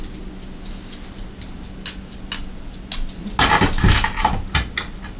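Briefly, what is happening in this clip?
A dog moving about: claws clicking on a hard floor and collar tags jangling in a string of sharp clicks.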